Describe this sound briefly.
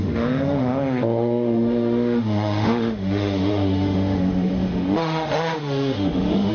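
Off-road race buggies and trucks speeding past one after another on a dirt course. Their loud engines rev up and drop away repeatedly as each vehicle passes.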